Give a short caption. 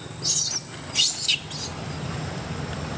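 Baby macaque crying: a string of short, very high-pitched squeals in quick succession, the distress cries of a frightened infant.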